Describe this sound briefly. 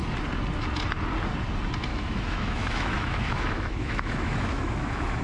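Mountain bike riding over a dirt trail: steady wind noise on the microphone over the rolling of knobby tyres, with frequent clicks and rattles from bumps.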